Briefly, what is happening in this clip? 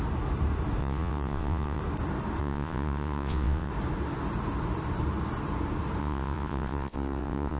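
Steady road and tyre rumble of a car cruising at highway speed, heard from inside the cabin.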